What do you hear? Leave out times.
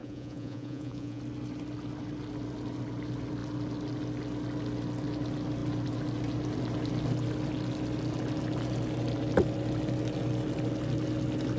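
Chicken adobo sauce simmering and bubbling in a wok, over a steady low hum.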